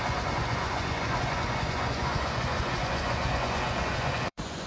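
Steady rushing roar of the Jigokudani hot-spring geyser jetting steam. It breaks off for an instant about four and a half seconds in, then carries on a little quieter.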